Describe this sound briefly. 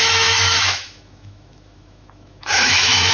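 Bosch EasyCut 12 cordless nanoblade saw running as it cuts through a lime.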